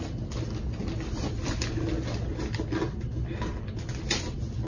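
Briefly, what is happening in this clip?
Christmas wrapping paper being picked at and torn off a cardboard gift box: scattered small taps and rustles.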